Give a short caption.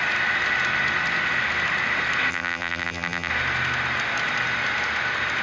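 HO scale model freight cars rolling along the track: a steady rolling hiss from the small metal wheels on the rails, with a thin steady whine and faint light clicking.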